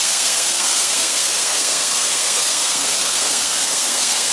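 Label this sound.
waterfall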